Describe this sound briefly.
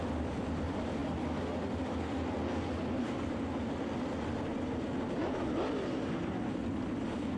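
A pack of USRA B-Modified dirt-track race cars' V8 engines running together at speed, a loud steady din with individual engines rising and falling in pitch as they work through the turn.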